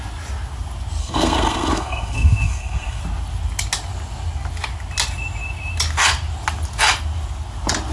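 Knocks and clatter of tools and objects being picked up and set down on a workbench, a handful of sharp hits in the second half, the loudest two about two-thirds of the way through, over a low steady rumble.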